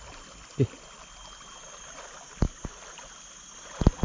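Steady riverside background of flowing water, a constant hiss. A short falling vocal sound comes about a second in, and a few sharp knocks follow, clustered near the end.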